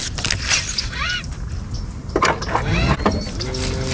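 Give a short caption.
Outdoor ambience.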